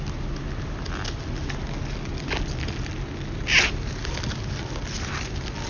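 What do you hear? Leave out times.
Crinkling and clicking of a plastic-shrink-wrapped cardboard box being turned over in the hands.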